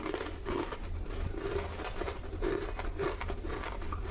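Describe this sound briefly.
Close-miked crunching and chewing of soft freezer frost, bitten in clumps, with fingers scraping more frost from the bowl between bites. A steady low hum lies underneath.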